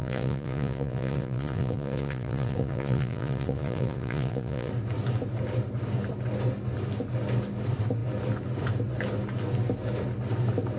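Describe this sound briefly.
1957 Blackstone 350 automatic washer agitating a load in its stainless tub: a steady low hum from the motor and transmission, with water sloshing and splashing throughout.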